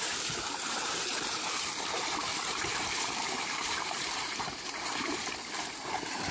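Wet mud and water sloshing and splashing as a pair of oxen drag a wooden toothed harrow through a flooded rice paddy, with a couple of sharp knocks, the loudest about three and a half seconds in.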